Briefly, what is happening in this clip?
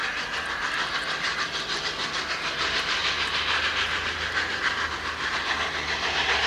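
LNER A4 Pacific steam locomotive 60009 Union of South Africa working its train away from a start, its exhaust beating over a steady hiss of steam, with wheels clicking over the rail joints.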